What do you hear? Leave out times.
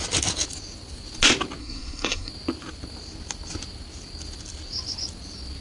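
Kitchen knife cutting and scraping the skin off a green vegetable, with scattered light clicks and rasps as the blade goes through and taps a plastic chopping board.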